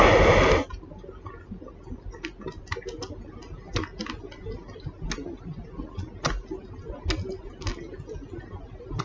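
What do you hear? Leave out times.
Kitten suckling on a human earlobe close to the microphone.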